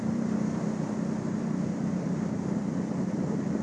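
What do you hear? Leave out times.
Small mud motor on a boat running steadily with a low droning note as it pushes through weedy water.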